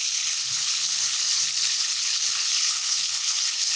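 Flour-dredged wolf fish pieces frying in hot oil in a pot: a steady, even sizzle.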